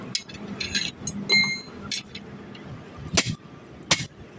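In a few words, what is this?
hammer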